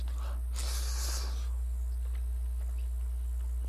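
A mouthful of Chapagetti black-bean-sauce noodles slurped about half a second in, then chewed with small wet mouth clicks, over a steady low electrical hum.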